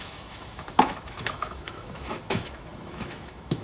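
A handful of short knocks and clunks, about five spread over a few seconds, as machine parts are handled and set down in a workshop.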